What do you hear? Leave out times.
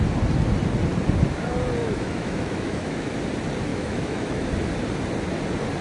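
Fast mountain river rushing over rocks: a steady, even sound of white water.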